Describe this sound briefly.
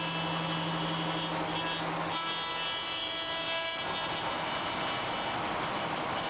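Five-axis CNC router's spindle cutting a wooden carving: a steady machine whine with several held high tones over the rasp of the cutter.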